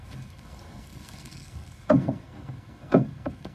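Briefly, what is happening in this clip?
Kittens scrambling about inside a plywood box, their bodies and paws knocking against the wooden walls and floor: a few scattered dull thumps.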